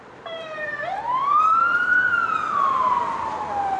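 A megaphone's built-in siren sounding one wail: a short steady tone, then a pitch that rises for about a second and slides slowly back down before cutting off near the end.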